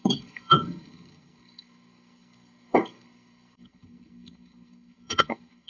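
Metal spoon clinking against a ceramic mug while cutting banana slices into it. There are a few sharp clinks: two near the start, one about two and a half seconds in and a quick pair near the end, over a faint steady hum.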